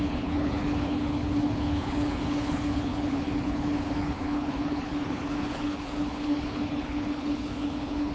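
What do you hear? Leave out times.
Jet engines of a United Boeing 737 at takeoff power as it lifts off and climbs away: a steady roar, with a constant low hum running under it.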